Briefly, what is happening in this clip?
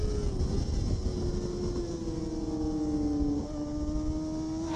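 Onboard sound of a BMW racing superbike's inline-four engine at race pace, with wind rush. The engine note falls as the bike slows.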